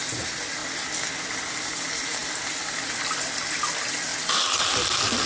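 Steady sizzling hiss from a hot wok, with water trickling off wet boiled noodles as they are lifted from cold water and dropped into it. The hiss steps abruptly louder about four seconds in.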